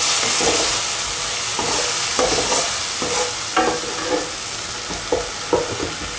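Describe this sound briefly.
Chopped tomatoes, shallots and garlic sizzling in hot oil in a pan while a utensil stirs and mashes them, giving irregular knocks and scrapes against the pan over a steady hiss. The tomatoes are being crushed into a paste.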